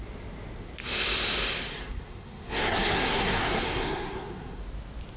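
Two faint breaths close to the microphone: a short one about a second in, then a longer one that slowly fades out.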